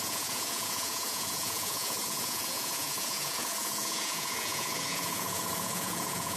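CNC plasma cutting table at work on galvanized steel sheet: a steady loud hiss from the torch with a high buzz.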